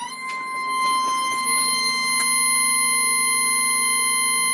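Schneider Lexium MDrive integrated stepper motor run as a spindle at a programmed 1,000 RPM, its whine rising in pitch for the first half-second as it finishes spinning up, then holding a steady high whine with several overtones over a lower hum.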